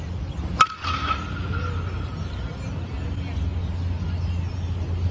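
A 2022 DeMarini ZOA two-piece composite USSSA bat strikes a pitched baseball about half a second in. The hit is one sharp crack with a short high ringing ping that fades within about a second, over a steady low rumble.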